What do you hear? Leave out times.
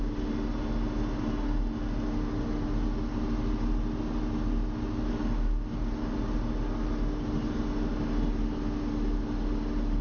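John Deere 4630's turbocharged six-cylinder diesel running steadily under load while pulling a chisel plow through clover, heard from inside the cab.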